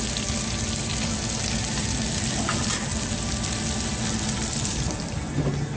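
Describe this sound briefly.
Sliced onion, carrot, ginger, garlic and chicken bones sizzling steadily on a hot flat-top steel griddle. A metal spatula turns them, giving a few sharp clicks and scrapes against the steel.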